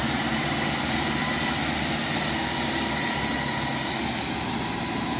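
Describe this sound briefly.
Yanmar rice combine harvester's diesel engine running steadily under load while it cuts and threshes rice.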